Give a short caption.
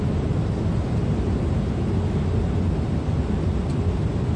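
Steady airliner cabin noise: an even low rumble of engines and rushing air heard inside the passenger cabin, without change.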